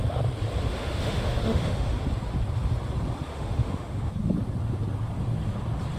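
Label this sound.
wind and waves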